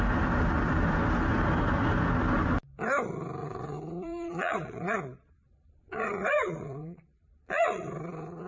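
A steady rushing noise cuts off suddenly about two and a half seconds in. Then a long-haired dachshund makes about five drawn-out pitched vocal sounds, each rising and falling in pitch, the later ones wavering, like the dog is 'talking' back.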